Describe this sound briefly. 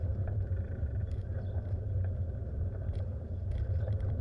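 Steady low rumble of wind and road noise on the microphone of a camera moving along a road, with a few faint clicks and rattles.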